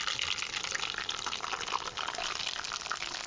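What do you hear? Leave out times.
Hot oil sizzling and crackling steadily as a handful of dried rava sandige (semolina fryums) deep-fries in it.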